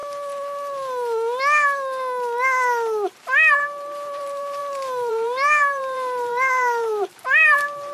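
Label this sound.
kitten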